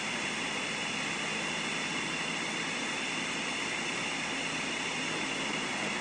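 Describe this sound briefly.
Countertop blender with a 72-ounce pitcher running steadily at high speed, chopping a thick load of bell peppers, red onion and garlic into a green seasoning paste.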